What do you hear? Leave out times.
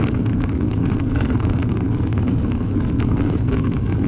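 Wide knobby bicycle tyres rolling over a gravel and grit-covered towpath: a steady low rumble with a scatter of small crackles from stones under the tread.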